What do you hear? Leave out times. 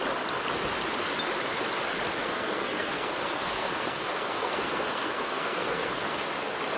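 Mountain stream rushing steadily over a shallow, stony riffle close by: an even, unbroken splashing rush of water.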